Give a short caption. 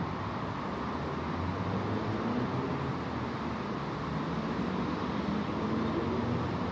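Steady background hum of road traffic.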